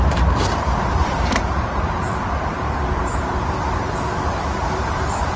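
Steady low outdoor rumble with a few faint clicks in the first two seconds.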